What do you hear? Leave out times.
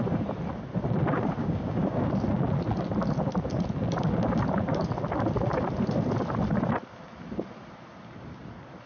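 Wind buffeting the microphone outdoors.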